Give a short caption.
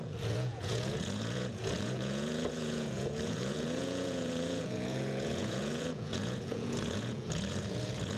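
Demolition derby car's engine, heard from on its hood near its upright exhaust pipes, revving up and falling back again and again as the car drives.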